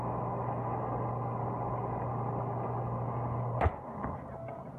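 Bosch dishwasher running mid-cycle, a steady hum with wash noise. A sharp click comes about three seconds in, after which the running sound drops away to a much quieter level.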